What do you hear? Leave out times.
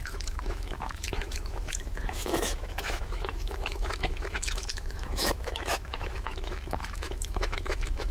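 Close-miked mouth sounds of a person chewing and biting food, a dense run of irregular wet clicks, with a wooden spoon now and then scraping the bowl. A low steady hum lies under it.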